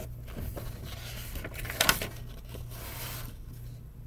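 A picture book's page being turned by hand: paper rustling, with a sharp crackle of the page about two seconds in.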